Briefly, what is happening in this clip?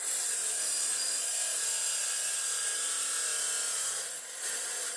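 Abrasive chop saw cutting through perforated square steel tubing, its wheel running loud and steady under load.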